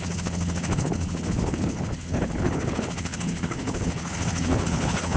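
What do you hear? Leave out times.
Bell 206 JetRanger III helicopter running with its rotor turning, a steady low hum under a thin high turbine whine.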